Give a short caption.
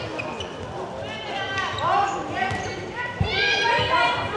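A handball bouncing repeatedly on a sports-hall floor during play.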